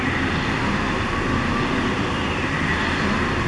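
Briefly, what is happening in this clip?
Machinery of a Patterson gas drilling rig running with a steady low hum.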